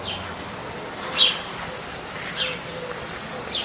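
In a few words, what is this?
bird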